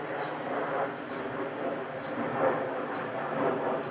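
A four-horse team trotting and pulling a carriage: rolling wheels and hoofbeats with a steady rumble, and a high clink repeating about once a second.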